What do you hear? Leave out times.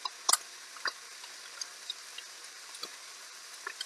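Moose sausages frying in a nonstick pan: faint, irregular pops and crackles of spitting fat, a few sharper than the rest.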